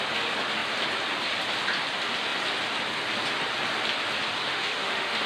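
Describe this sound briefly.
Monsoon rain falling steadily: an even hiss of rain with a few faint scattered drop ticks.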